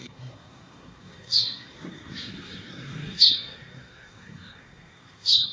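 A sparrow chirping three times, about two seconds apart: short, sharp calls that each drop quickly in pitch.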